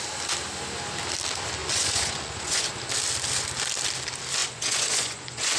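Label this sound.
plastic bag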